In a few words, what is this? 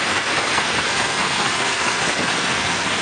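freight train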